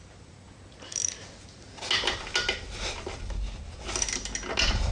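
Metal hand tools clinking and clicking as they are handled and fitted to the engine, a run of irregular sharp clicks and rattles that starts about two seconds in.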